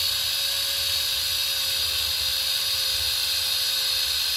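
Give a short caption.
Homemade remote-control model tractor's electric drive motor whining steadily as it pulls a cultivator through sand on a freshly fitted battery.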